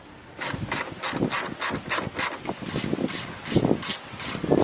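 Hand ratchet wrench clicking in quick, uneven strokes, about three to four a second, starting about half a second in, as a socket is turned on a bolt.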